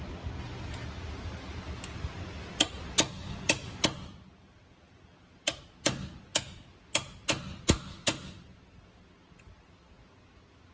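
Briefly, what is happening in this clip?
Sharp metallic clicks and taps in several short runs, from hand tools working on the pinion nut of a Ford Super Duty's rear axle.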